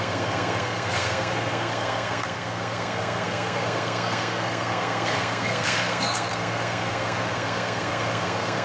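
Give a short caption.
Pastaline Kali dough rounder running with a steady hum, broken by a few brief knocks and swishes.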